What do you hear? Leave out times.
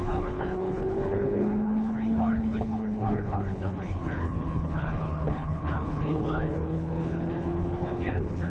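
Ferrari sports car engine heard from inside the cabin while lapping a race track, its note falling and rising again several times as the car slows for corners and accelerates out.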